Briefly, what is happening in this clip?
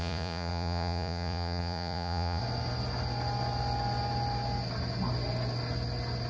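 Tree Journeyman 325 CNC milling machine running, its spindle turning an end mill through a scrap wooden board: a steady low machine hum with whining tones that come and go as the axes feed.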